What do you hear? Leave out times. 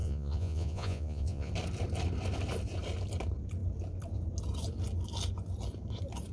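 Close-up chewing and crunching of fast food, fries and a bacon cheeseburger, with many small crunches and mouth clicks throughout, over a steady low hum.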